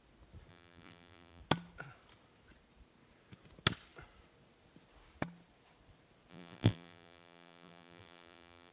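Axe blows splitting firewood on a wooden chopping block: four sharp chops, about one and a half to two seconds apart.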